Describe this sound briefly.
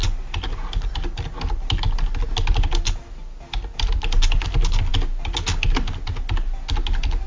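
Typing on a computer keyboard: quick runs of key clicks with short pauses as a sentence is typed out.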